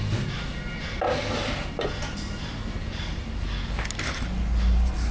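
A sharp, hard knock about a second in, then a fainter one under a second later and a few light clicks, over a steady low hum.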